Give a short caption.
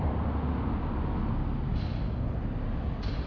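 Steady traffic noise from a busy road and the elevated expressway above it, a dense, even rumble with no single vehicle standing out.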